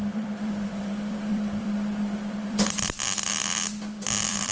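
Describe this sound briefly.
Arc welder crackling in several short bursts.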